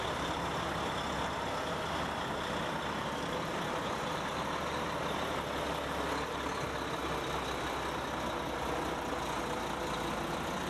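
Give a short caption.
Heavy truck diesel engines, a DAF XF and Scania tractor units, running steadily at low speed as the trucks drive past one after another.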